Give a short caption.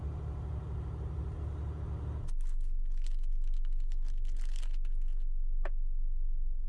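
Steady low rumble of the overnight bus's engine and road noise heard inside the passenger cabin, with a few faint clicks.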